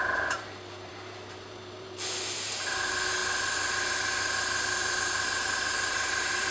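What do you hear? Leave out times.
Small tankless airbrush compressor running with a steady whine while a dual-action airbrush hisses, spraying paint.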